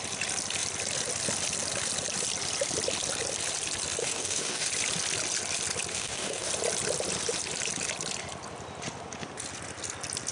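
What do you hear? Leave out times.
Water poured from a plastic bucket into a small petrol water pump to prime it, splashing and gushing.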